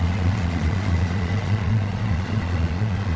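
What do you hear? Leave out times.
Double-stack intermodal well cars rolling past on the rails: a steady low rumble of steel wheels on track.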